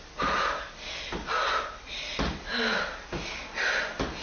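A woman breathing hard from exertion during plank knee twists, forceful exhales about once a second.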